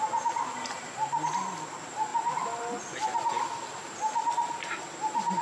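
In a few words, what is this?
animal call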